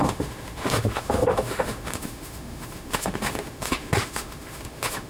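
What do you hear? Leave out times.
A tarot deck being shuffled by hand: a long run of irregular, quick card flicks and slaps.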